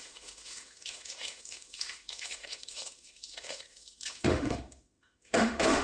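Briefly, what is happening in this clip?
Water running and trickling as it is added to a pot of chicken cooking in its own juices.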